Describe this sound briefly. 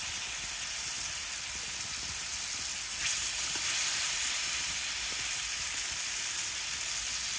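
Marinated masala fish steaks sizzling loudly in hot oil on an iron tawa, a steady spitting hiss that swells louder several times as more pieces are laid into the pan.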